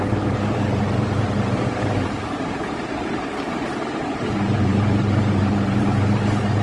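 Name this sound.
machine hum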